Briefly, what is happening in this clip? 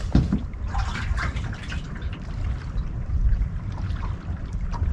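Small waves lapping and splashing against the hull of an aluminium fishing boat.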